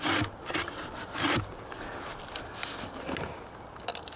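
Manual clamshell post-hole digger scraping into the dirt of a post hole: two short, loud scrapes within the first second and a half, then a few faint clicks as the blades are worked and lifted.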